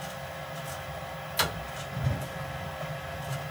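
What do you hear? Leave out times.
Lennox SLP98UHV variable-capacity gas furnace running on a call for heat.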